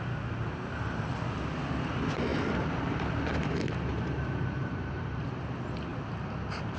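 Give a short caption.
Steady low motor hum.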